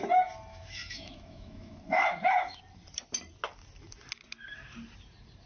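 A dog barks, with loud calls near the start and again about one and a half seconds in. After that come a few sharp metal clicks as a flathead screwdriver works at the retaining tabs around the rim of a Maytag washer transmission cover.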